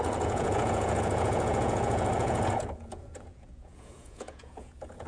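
Electric sewing machine stitching steadily at speed, then stopping suddenly about two and a half seconds in; a few light clicks follow.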